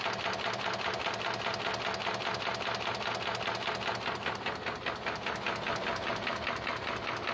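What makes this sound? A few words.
paper folder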